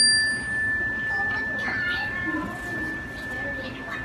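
A bell or chime struck once: a bright ding that rings on as one steady high tone for about four seconds, its higher overtones dying away within the first second. Children's voices murmur faintly beneath it.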